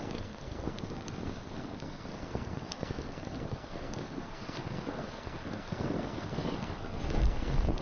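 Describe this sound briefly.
A steady outdoor hiss with a few faint crackles from a wood campfire.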